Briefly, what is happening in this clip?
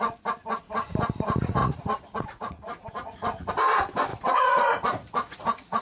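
Chickens clucking in rapid runs.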